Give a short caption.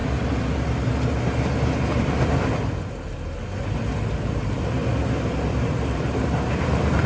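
Jeep Wrangler LJ engine working under load as the rig crawls up a rock ledge.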